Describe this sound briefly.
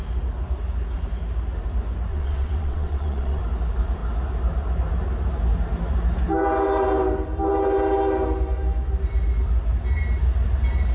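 Diesel freight locomotives approaching and passing with a deep engine rumble that builds throughout.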